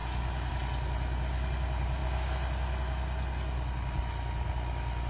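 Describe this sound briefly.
Steyr 8100 tractor's diesel engine running steadily under load while pulling a mounted plough through the soil.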